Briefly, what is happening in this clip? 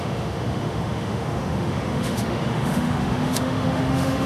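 Outdoor ambience: a steady low rumble.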